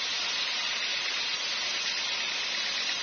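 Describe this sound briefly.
Homemade band sawmill running steadily, its blade cutting lengthwise through a curved teak log.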